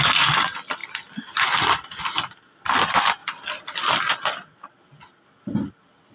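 Round potato crisps poured out of a crinkling snack bag into a ceramic bowl, in four rustling, crackling bursts, followed near the end by a single soft thump.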